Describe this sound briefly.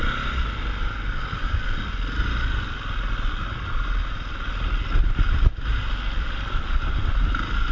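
Enduro motorcycle engine running steadily as the bike rides a rough dirt trail through brush, heard from a camera mounted on the bike or rider, with heavy low rumble and a few knocks from the rough ground.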